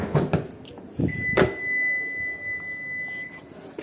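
Hyundai Aura's rear door being handled and opened, with a few knocks and a sharp latch click. Then the car's alarm sounds one steady high-pitched beep lasting about two and a half seconds, beginning just over a second in and stopping shortly before the end; it is an alarm that switches itself off.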